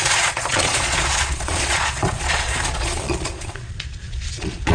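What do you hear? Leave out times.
Hands squeezing and crushing lumps of a baking soda and gym chalk mix, a soft powdery crunch that crackles on and off irregularly.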